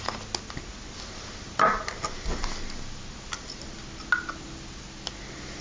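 Light scattered clicks and taps from handling a pen and notebook on a desk, the loudest a single sharp click about two seconds in.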